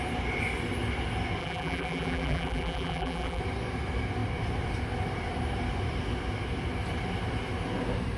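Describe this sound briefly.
Tokyo Metro Namboku Line subway train running at steady speed through the tunnel, heard from inside the passenger car: a constant low rumble of the running gear on the rails, with faint steady high tones above it.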